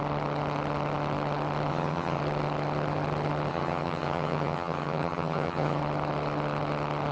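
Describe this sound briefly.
Motor and propeller of an RC model airplane in flight, heard from a camera on board: a steady drone that holds one pitch, with air rushing past.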